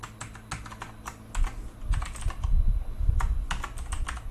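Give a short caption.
Typing on a computer keyboard: irregular runs of key clicks.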